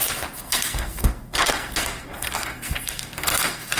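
Thin plastic protective wrap being peeled off an Apple Magic Keyboard and handled: soft rustling and crinkling, with a few sharp clicks and taps as the keyboard is turned and touched.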